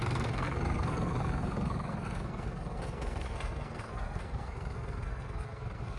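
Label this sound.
tractor engine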